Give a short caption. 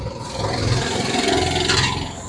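Steel spoon clinking against a steel bowl.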